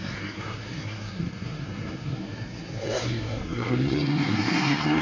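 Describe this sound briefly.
Off-road motorcycle engines running on a dirt track.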